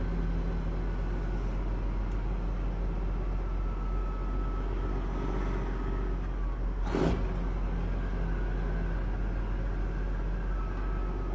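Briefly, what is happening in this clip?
Peterbilt 379 semi truck's diesel engine running low and steady inside the cab as the truck creeps along at walking pace, with a handful of short sharp noises scattered through.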